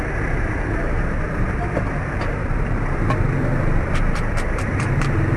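Steady low machine hum with a rushing noise, and a quick run of light clicks about four seconds in.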